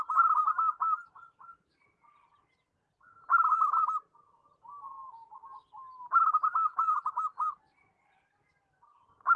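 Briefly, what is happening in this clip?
Zebra dove (perkutut) singing.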